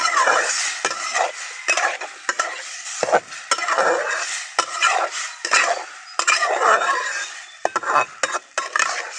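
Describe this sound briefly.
Boiled potatoes sizzling in hot oil in a metal karahi as they are stirred and scraped with a metal spatula.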